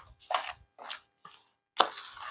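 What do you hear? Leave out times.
Metal spoon stirring a thick, grainy semolina, yogurt and oil batter in a plastic bowl: a string of irregular scraping strokes.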